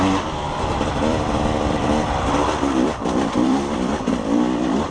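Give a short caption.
KTM 300 two-stroke enduro bike engine under way on a trail, its revs rising and falling again and again as the throttle is opened and closed.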